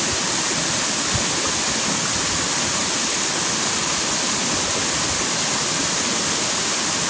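Fast-flowing river water rushing over rocks and small rapids: a steady, even rush.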